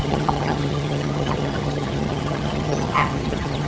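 Shallow water running and trickling steadily, with a low steady hum under it. A brief faint sound comes about half a second in and a slightly louder one a little after three seconds.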